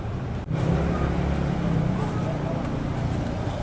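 Motorbike engines running with a steady low hum amid people talking; the sound briefly drops out under a second in, then the engine hum is louder.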